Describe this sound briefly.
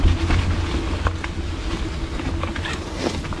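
Mountain bike ridden over a wet trail, heard from a handlebar-mounted camera: a steady low rumble of wind on the microphone and tyres on the ground, with scattered clicks and rattles from the bike.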